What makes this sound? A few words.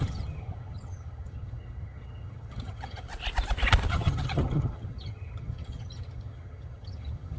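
bird wings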